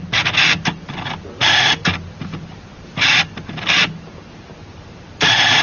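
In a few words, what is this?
lens autofocus motor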